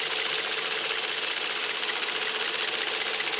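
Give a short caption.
Toyota 2NZ-FE 1.3-litre VVT-i four-cylinder petrol engine idling steadily, warmed up and heard close from the open engine bay. Its running noise is one that a Toyota mechanic judged normal, not a fault.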